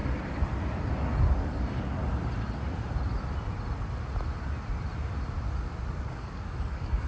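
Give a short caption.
Crickets chirping over a steady low rumble.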